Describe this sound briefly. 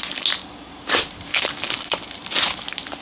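Hands squeezing and poking a thick, clay-like butter slime with small foam pieces in it, giving a handful of irregular sticky squishes and small pops.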